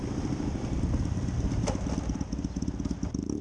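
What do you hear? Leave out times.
Triumph 1200 motorcycle's stock exhaust heard from close behind while riding in traffic, mixed with the engine of the Honda Wave 100 scooter following it. The engine note rises and falls with the throttle, dipping briefly a few times.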